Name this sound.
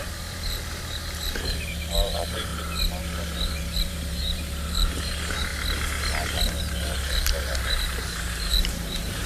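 chirping animal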